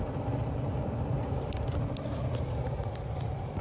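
Smudge pot orchard heater burning motor oil, running with a steady low chuffing rumble from its burner and stack. A couple of faint clicks come about halfway through.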